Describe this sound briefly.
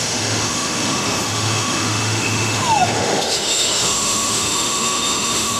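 Hot rolling mill running: a steady mechanical din with a low hum and a high hiss.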